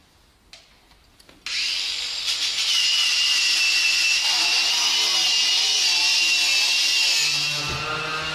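A power tool starts abruptly about one and a half seconds in and runs steadily with a high, slightly wavering whine over a hiss. Near the end a low steady hum comes in under it.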